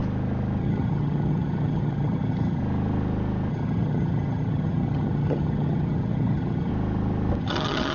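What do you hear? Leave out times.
A power tool running steadily.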